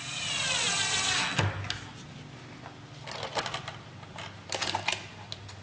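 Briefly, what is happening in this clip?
Cordless drill/driver screwing a door latch plate into the edge of an interior door: small clicks and rattles of screws and plate being set by hand.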